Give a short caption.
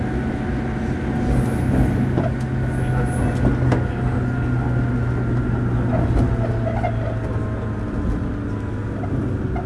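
Running sound inside a JR Kyushu 103 series 1500-subseries motor car as the train slows: its traction motor and gear whine falls steadily in pitch and fades.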